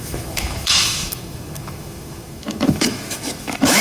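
A few light clicks and knocks of handling, then near the end a cordless drill-driver with a screw bit spins up, its motor whine rising quickly and then holding steady as it drives a small screw into an aluminium profile.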